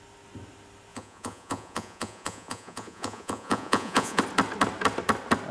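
A rapid, even run of sharp knocks, about four a second. It starts about a second in and grows steadily louder, each knock ringing briefly.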